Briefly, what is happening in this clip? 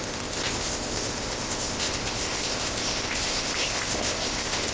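Boiled cluster beans frying in hot oil with onions in a non-stick kadai: a steady sizzle with fine crackling.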